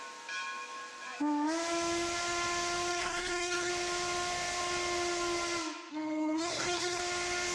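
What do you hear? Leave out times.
Newly installed steam whistle on steam locomotive HLC No. 17 blowing the grade-crossing signal: long, long, short, long. Quieter steam hiss comes before the first blast.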